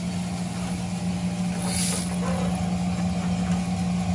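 Coffee roaster's cooling tray running with freshly roasted beans: a steady motor and fan hum as air is drawn down through the beans, with a brief hiss about two seconds in.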